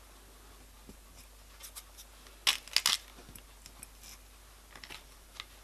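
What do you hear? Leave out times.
Steel ball bearings clicking one by one into the riveted side-plate cage of a vintage motorcycle clutch ball race: irregular sharp metallic clicks, some in quick little runs.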